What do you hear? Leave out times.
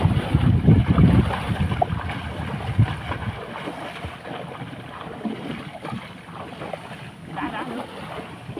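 Water splashing and churning as people wade quickly through a shallow canal, their legs pushing through the water to drive fish into a net.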